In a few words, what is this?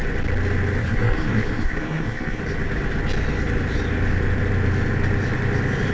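bus engine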